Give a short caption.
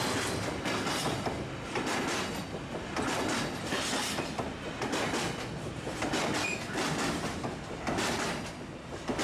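A freight train of loaded container flat wagons rolling past at speed. The wheels clack over the rail joints in a steady, repeating rhythm over a continuous rumble of the running gear.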